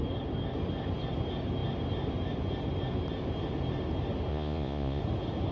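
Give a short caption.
Freightliner Class 66 diesel locomotive's two-stroke EMD V12 engine running at low power.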